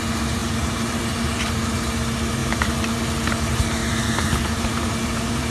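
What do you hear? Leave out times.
Steady low mechanical hum with a clear tone, typical of a small motor running.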